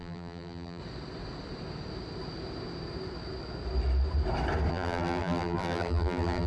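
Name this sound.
tram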